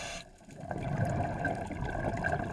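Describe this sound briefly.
Scuba diver breathing underwater through a regulator. Each breath is a short hiss as the diver breathes in.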